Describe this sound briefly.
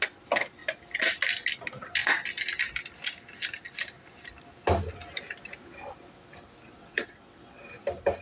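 Small plastic toy train coach parts and a small screwdriver being handled and set down on a tabletop while the coach is taken apart.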